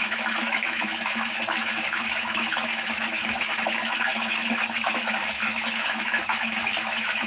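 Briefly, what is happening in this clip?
A stream of water pouring into standing water, splashing steadily and continuously without a break.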